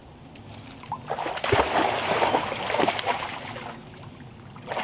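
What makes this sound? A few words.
water splashing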